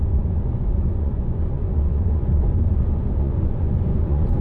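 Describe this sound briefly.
Cabin sound of a 2019 Tesla Model 3 Performance's front and rear electric motors under full-throttle acceleration.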